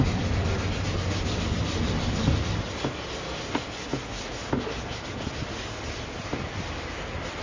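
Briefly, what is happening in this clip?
Sandpaper rubbed back and forth by hand over the wet, scratched plastic of a motorcycle top case: a steady scratchy rubbing with small scrapes.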